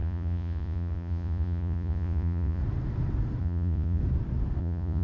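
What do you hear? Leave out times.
Steady low rumble of road and wind noise from a vehicle driving.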